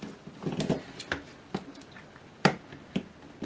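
Sharp clicks and knocks of a plug-in circuit card being slid into its slot in a metal chassis and handled there, about ten irregular taps.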